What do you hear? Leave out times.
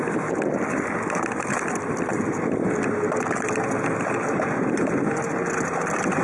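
Wind buffeting the microphone of a bicycle-mounted compact camera while riding, a steady rough rushing noise with many small clicks and rattles from the ride over the paved path.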